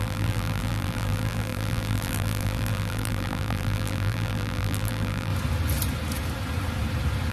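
Steady low rumble of kitchen background noise at the stove, with a few short faint high ticks.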